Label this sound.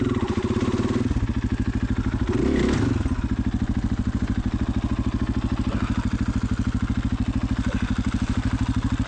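motorcycle engine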